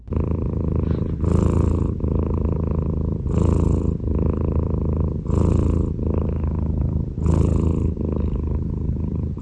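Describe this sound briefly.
A Scottish Straight cat snoring loudly in its sleep.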